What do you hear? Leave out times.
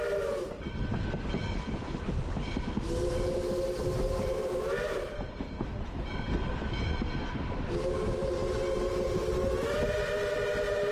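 Little River Railroad #110, a 4-6-2 steam locomotive, sounding its chime whistle in three blasts.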